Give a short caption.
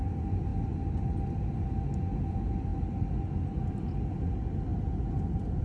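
Cabin noise inside an Airbus A320-family airliner on approach: a steady low rumble of the engines and airflow, with a whine above it that slowly falls in pitch.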